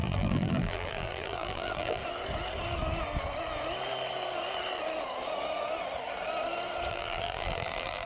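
Radio-controlled scale Land Rover's motor and gears whining as it drives over grass, the pitch rising and falling with the throttle.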